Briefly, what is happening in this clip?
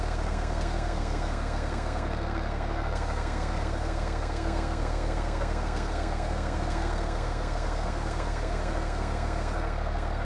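Fordson Dexta tractor engine running steadily while driving a rotary slasher through grass.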